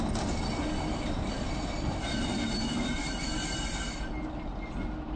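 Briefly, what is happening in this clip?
Class 33 diesel locomotive moving slowly away along the track, its Sulzer eight-cylinder engine running under high wheel squeal that comes and goes. The sound fades as the locomotive draws away.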